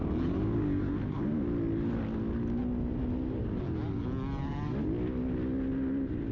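KTM 450 SX-F's single-cylinder four-stroke engine under way at race pace, its revs rising and falling repeatedly through throttle and gear changes, with a long rising rev about four seconds in that then drops away.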